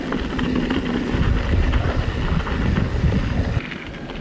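Mountain bike rolling over a loose dirt and gravel trail: tyre rumble with frame and chain rattles and wind on the microphone. The noise eases off a little before the end.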